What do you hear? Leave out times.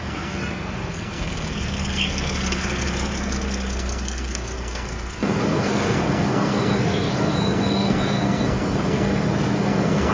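City buses running and idling in street traffic, with the voices of people around them.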